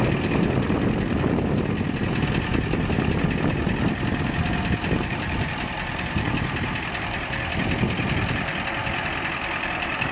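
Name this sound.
truck engine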